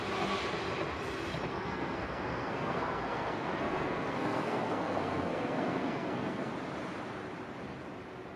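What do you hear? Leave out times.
Izuhakone Railway Sunzu Line electric train running past the level crossing.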